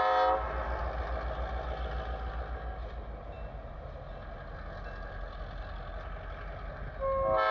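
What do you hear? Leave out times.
Passenger coaches rolling past on the rails with a steady rumble and a few wheel clacks, fading as the train pulls away.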